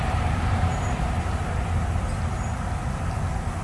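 Steady low rumble of an ICE high-speed train running into a tunnel at about 300 km/h, the noise of the passage still heavy in the air and easing slightly near the end.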